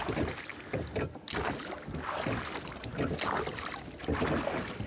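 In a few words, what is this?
boat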